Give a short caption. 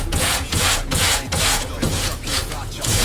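Folded sandpaper rubbed quickly back and forth over the denim of a pair of jeans, distressing the fabric at the knee.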